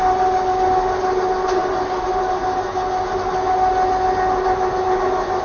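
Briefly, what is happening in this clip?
A steady hum: a constant drone with two steady tones over an even hiss.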